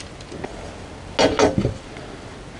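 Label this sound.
drill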